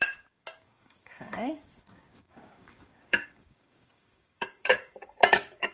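Kitchen dishes and utensils clinking while food is prepared: a few sharp, separate clinks with a short ring, then a quick cluster of them near the end.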